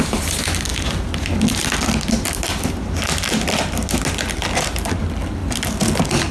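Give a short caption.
Cardboard shipping box being opened: scissors cutting and tearing the packing tape, cardboard flaps scraping and plastic wrap crinkling, with a few sharp knocks as the box is handled.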